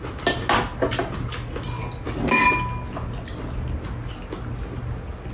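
Metal spoons and chopsticks clinking against ceramic bowls and a pan while eating: a few light clinks in the first three seconds, the loudest about two and a half seconds in with a short ring, then only a faint tap near the end.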